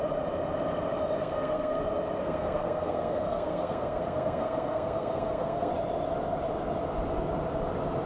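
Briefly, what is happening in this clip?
Metro train running through the tunnel between stations, heard from inside the car: a steady rumble with a whine of several steady tones held over it.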